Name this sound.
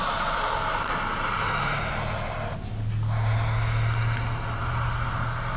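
marker pen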